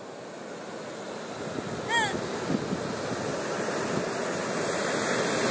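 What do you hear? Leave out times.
Surf breaking on a sandy beach: a steady rushing that builds slowly, with wind buffeting the phone's microphone.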